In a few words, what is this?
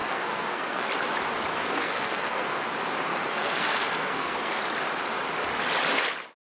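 river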